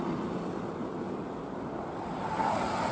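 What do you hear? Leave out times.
Large coach bus running and moving off.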